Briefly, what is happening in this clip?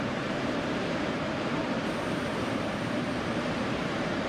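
Double-deck TGV high-speed trainset creeping along the platform as it pulls up to another TGV set, a loud, steady rushing noise from the train with no breaks.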